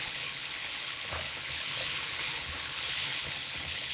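Sliced pork and Chinese kale sizzling as they are stir-fried in a nonstick wok, a steady frying hiss with a few faint knocks and scrapes of the spatula as it turns the food.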